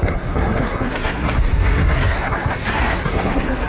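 Mountain bike descending a rough dirt singletrack: wind buffeting the microphone over the continuous rumble and rattle of tyres and bike on the trail, with frequent small knocks from bumps.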